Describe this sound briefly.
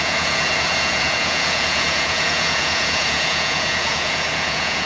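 Union Pacific SD70ACe diesel locomotive and freight cars rolling away, their engine drone, wheel noise and a steady tone fading gradually as the train recedes.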